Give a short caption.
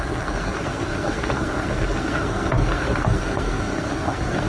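Pork pochero stew simmering in a pan, a steady bubbling broth, with a few light knocks of a wooden spoon against the pan.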